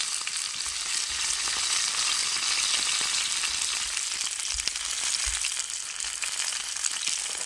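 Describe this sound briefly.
Whole trout frying in a hot stainless steel pan over a campfire: a steady, loud sizzle with a few faint crackles.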